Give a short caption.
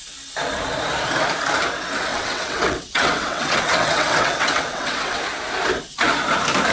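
Tamiya Mini 4WD K4 Gambo running on a plastic slot-less track: a high-pitched electric motor whirr with rattling and sharp clacks as the car's rollers and chassis hit the track walls and lane changes.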